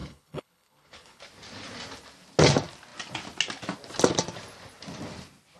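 A run of knocks and thuds, the loudest a sharp bang about two seconds in, followed by a cluster of smaller clatters and clicks.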